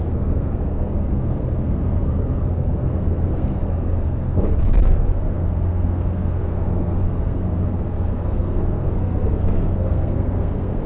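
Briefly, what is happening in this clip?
Steady low drone of a truck's diesel engine and tyre noise, heard inside the cab while cruising on the highway.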